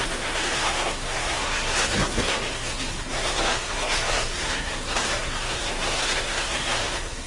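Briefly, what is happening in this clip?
A Shave Revolution 26mm best badger shaving brush painting thick soap lather onto a stubbled face: a steady bristly rubbing, with a few short clicks.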